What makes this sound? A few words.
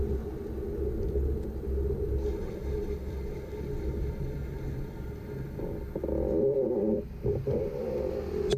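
wind noise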